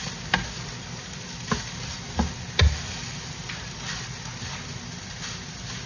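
Nasi goreng (fried rice) sizzling in a frying pan as it is stirred and turned over with a wooden spatula, with several sharp knocks of the spatula against the pan.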